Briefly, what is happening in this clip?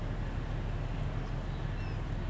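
Steady low rumble of a ship's engine across the water.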